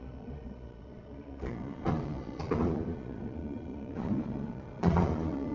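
Steelmaster AML-3 automatic duct line running through its program, its folding station bending galvanised sheet steel into a duct section: a steady machine whir broken by several sudden clunks and surges of motor noise, the loudest about five seconds in, with a steady motor hum near the end.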